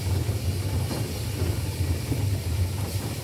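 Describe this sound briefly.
Steam tank engine under way, heard from the cab: a steady, loud low rumble of the locomotive running along the track.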